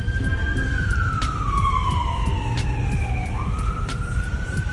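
Emergency vehicle siren wailing: it holds a high pitch, slides slowly down over a couple of seconds, then sweeps quickly back up near the end.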